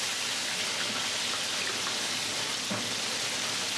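Whole fish deep-frying in hot oil in a large wok (karahi), a steady, loud sizzle like heavy rain.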